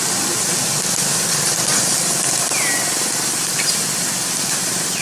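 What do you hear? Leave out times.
Outdoor ambience: a steady low hum.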